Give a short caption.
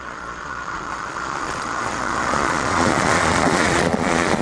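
Irish Rail 22000 class diesel multiple unit passing through the station at speed.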